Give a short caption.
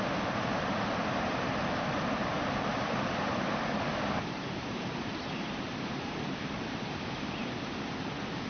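Steady rush of a river running over rocks in shallow rapids.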